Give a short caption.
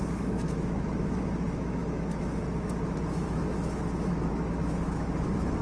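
A car cruising at a steady speed: continuous engine and tyre-on-road noise, heard from inside the cabin.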